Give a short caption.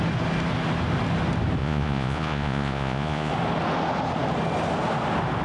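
Heavy machinery engines running steadily.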